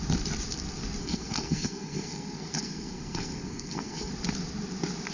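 Footsteps crunching on a stony path strewn with dry leaves: faint, irregular crunches and clicks at a walking pace.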